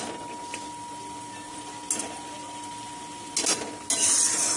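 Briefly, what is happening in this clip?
A metal spatula scraping and clinking against a kadai as a thick onion-and-spice masala paste sizzles in oil and ghee on medium heat, being fried down until the oil separates.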